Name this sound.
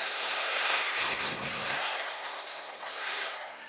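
RC car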